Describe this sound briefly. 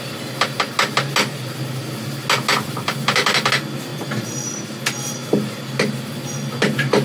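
Wooden rolling pin clicking and knocking against a rolling board as roti dough is rolled out: irregular sharp clicks, some single and some in quick clusters.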